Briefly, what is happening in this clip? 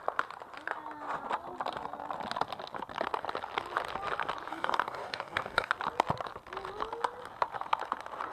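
Small plastic toys and packaging being handled: a dense run of small clicks and rustles, with faint voices now and then.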